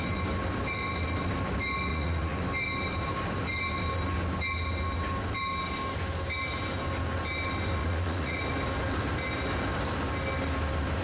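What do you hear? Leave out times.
Amtrak passenger train creeping into a station track.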